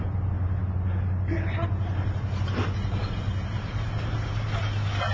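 A steady low hum with faint, distant voices, including a short call near the end.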